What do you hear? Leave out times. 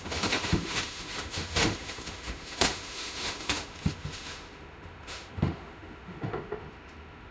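Hands cutting open and handling a cardboard collectibles box.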